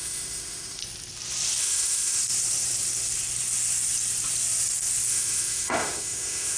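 Butter melting and sizzling in hot olive oil in a non-stick skillet, the hiss swelling louder about a second in. A single short knock comes near the end.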